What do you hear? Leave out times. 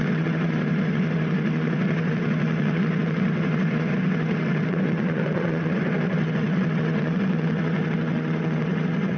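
A vehicle engine running steadily.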